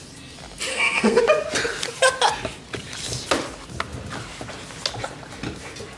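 Young men laughing and chuckling, loudest about half a second in, with a few sharp hits mixed in.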